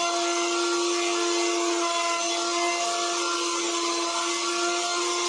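Electric plunge router running at full speed as its bit cuts a carved design into a wooden panel: a steady whine that holds one pitch, over the hiss of the cut.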